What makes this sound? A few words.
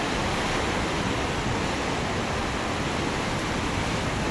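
ocean waves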